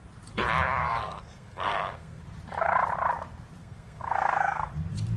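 Black-headed caique making a string of short buzzy calls, five in all, each about half a second long and roughly a second apart.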